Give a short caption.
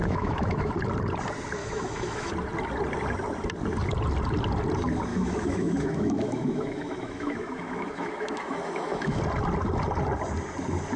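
Scuba regulator breathing heard underwater.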